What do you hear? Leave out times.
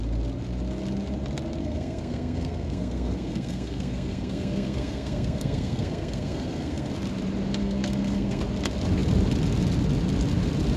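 Rain falling on a car's windshield and body, heard from inside the cabin, with the hiss of tyres on wet asphalt and a low engine hum; individual drops tick on the glass.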